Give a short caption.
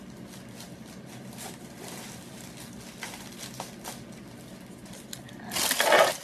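Light snips and clicks of scissors cutting a plastic poly mailer bag.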